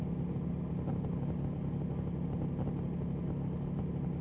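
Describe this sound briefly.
Cummins ISL9 inline-six diesel engine of a 2011 NABI 40-SFW transit bus running steadily, a deep even drone heard from inside the rear of the bus.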